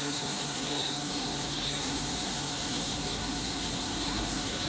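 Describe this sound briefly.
Kärcher K4 pressure washer running under load.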